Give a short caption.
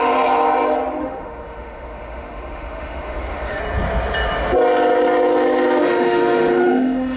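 CSX freight locomotive's air horn sounding three blasts.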